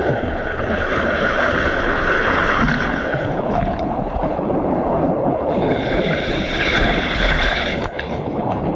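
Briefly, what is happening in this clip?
Water rushing and splashing along the bow of a boat under way, mixed with wind on the microphone, as a steady roar with a ringing hiss that swells and fades a few times.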